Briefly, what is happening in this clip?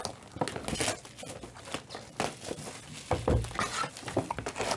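A Panini Prizm World Cup trading-card box being torn open and its foil-wrapped card packs crinkling as they are pulled out and stacked, an irregular run of crackles with several sharper, louder ones.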